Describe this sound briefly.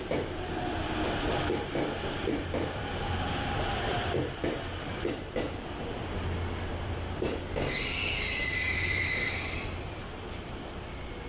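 E257 series electric train pulling into the platform and braking to a stop: wheels clicking over rail joints and a slowly falling motor whine as it slows.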